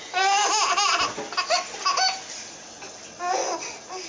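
Baby laughing during peek-a-boo in high-pitched, pulsing bursts: a long laugh about half a second in, two short ones around two seconds, and another softer one near the end.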